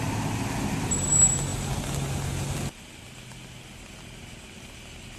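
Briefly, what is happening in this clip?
Steady outdoor street noise with a low vehicle engine hum.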